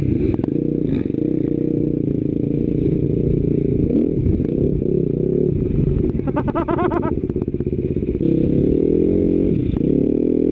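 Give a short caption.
Enduro dirt bike engine heard close up from the rider's helmet camera, running continuously with the revs rising and falling as it rides over rough off-road ground. Scattered knocks and clatter come from the bike over the terrain.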